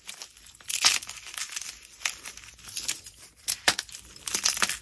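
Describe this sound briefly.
Chalk being bitten and chewed, close to the microphone: an irregular run of crisp crunches and crackles.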